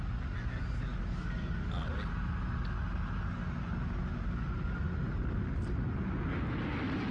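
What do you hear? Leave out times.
City street sound from news footage: a heavy low rumble with a long high wailing tone running through it, and people's voices calling out.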